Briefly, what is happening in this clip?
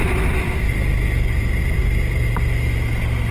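Adventure motorcycle engine running at road speed with wind rushing over the microphone.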